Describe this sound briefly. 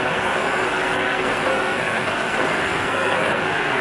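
Steady background room noise with a faint, constant hum.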